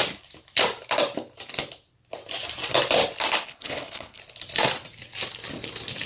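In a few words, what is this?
tape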